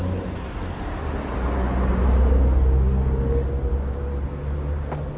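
A car passing on the street, its engine and tyre noise swelling to a peak about halfway through and then fading, over a steady low engine rumble.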